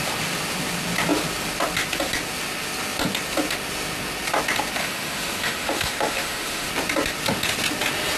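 Push-button telephone keys clicking as a number is dialled with the handset lifted, about twenty short clicks at uneven spacing.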